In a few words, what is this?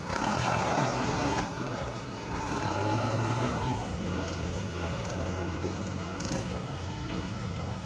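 diesel engine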